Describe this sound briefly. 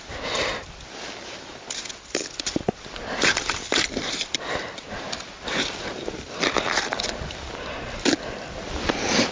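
Hands working a winter tip-up at an ice hole and hauling the fishing line up through it: irregular rustling, scraping and crackling with scattered sharp clicks.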